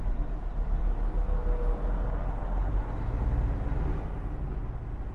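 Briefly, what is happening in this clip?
Heavy truck's diesel engine running, heard from inside the cab, as the tractor-trailer pulls away and rolls slowly forward.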